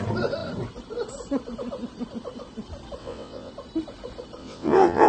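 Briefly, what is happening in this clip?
Rottweiler making a run of low, rapid short woofs.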